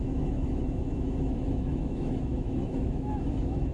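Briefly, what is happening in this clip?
Airliner cabin noise on descent: a constant, loud roar of engines and rushing air with a steady hum running through it.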